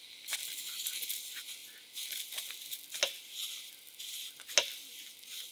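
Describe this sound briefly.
Wooden spoon stirring and scraping melting sugar around a stainless steel pan.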